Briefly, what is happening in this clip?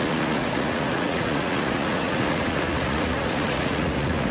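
Heavy rain pouring steadily onto corrugated metal roofs: a dense, even hiss with no thunder.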